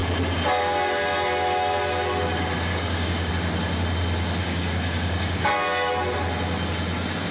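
Departing Norfolk Southern freight train's diesel locomotives running with a steady low drone. About half a second in, a locomotive air horn sounds a chord of several tones in one long blast of about five seconds.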